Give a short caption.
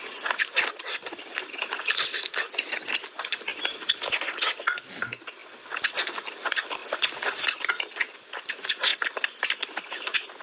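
Close-miked chewing and lip-smacking of a person eating rice and mutton curry by hand: a dense, continuous run of fast, irregular clicks.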